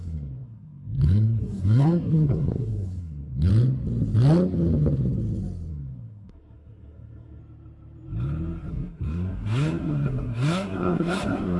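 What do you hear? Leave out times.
Car engine revved repeatedly at standstill, heard at the tailpipe through a homemade glass-pack muffler: groups of quick blips that rise and fall in pitch, with a steadier idle between them.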